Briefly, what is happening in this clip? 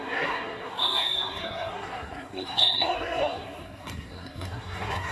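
Basketball being dribbled on a hardwood gym floor during play, the bounces ringing in a large hall, over constant voices from players and spectators.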